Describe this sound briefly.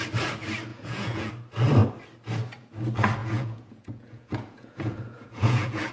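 Dovetail saw cutting the side of a dovetail tail by hand.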